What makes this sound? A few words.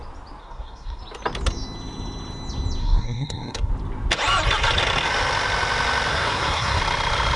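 car engine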